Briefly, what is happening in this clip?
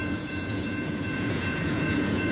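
Freight train cars, covered hoppers and a tank car, rolling past at a grade crossing: a steady, loud wheel-on-rail rumble with clickety-clack over the joints. Several steady high ringing tones run throughout, and the high hiss swells at times.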